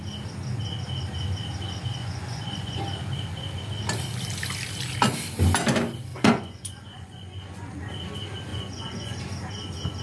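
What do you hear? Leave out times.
Milk poured onto hot caramelized sugar in an aluminium wok sizzles.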